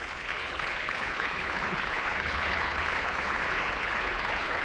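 Audience applause in a concert hall, breaking out at once and holding steady.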